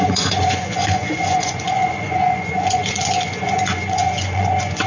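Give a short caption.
Hands shaping a pearl-millet (bajra) dough ball into a roti on a wooden board: irregular soft taps and pats.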